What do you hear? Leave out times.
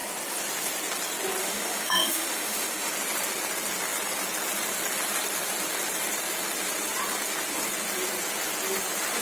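Amaranth leaves cooking in a nonstick pan with a steady soft sizzle, and a wooden spatula knocking and scraping against the pan now and then.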